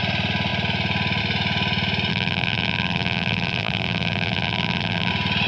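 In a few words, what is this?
power tiller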